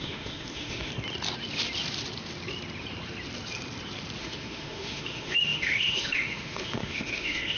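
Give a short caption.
Small birds chirping in short twittering runs over a steady outdoor hiss.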